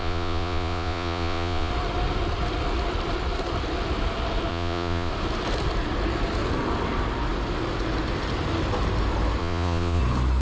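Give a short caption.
Road traffic passing along a city street, heard from a moving bicycle, with a steady low rumble throughout.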